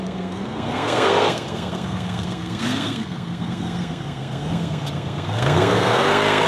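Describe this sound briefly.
Formula Offroad buggy's engine revving hard and repeatedly under full load on a steep loose-dirt climb.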